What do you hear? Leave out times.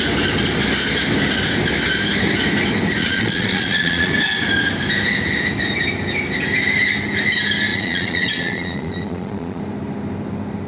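SM42 diesel shunting locomotive running light past at low speed: its diesel engine runs steadily under high-pitched metallic squealing from the running gear. The sound grows louder as the locomotive draws level and is loudest as it passes.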